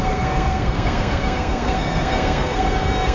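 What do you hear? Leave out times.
Steady low roar of a violent EF4 tornado, with a thin steady high-pitched tone over it.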